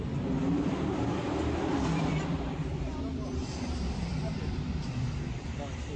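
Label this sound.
car engine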